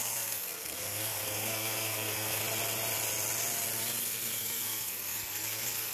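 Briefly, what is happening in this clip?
Petrol chainsaw running at high revs while carving into a wooden log. Its engine pitch sags and recovers as the chain bites into the wood and eases off. The sound drops away briefly a few times.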